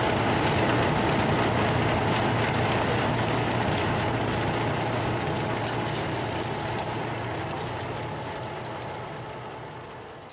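Vehicle-mounted rotary snow blower running under load as it cuts into deep snow: the engine and the rotor churning and throwing snow make a dense, steady noise. It fades away over the last three or four seconds.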